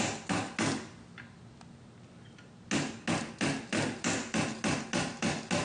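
Soft-face mallet tapping the end of a cleaning rod, driving a lead slug down a rifle bore to slug it: a quick run of four sharp taps, a pause of about two seconds, then steady taps about three a second.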